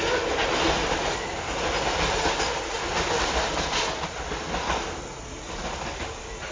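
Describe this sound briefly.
Open-top coal wagons of a long freight train rolling past, their wheels clacking over the rail joints.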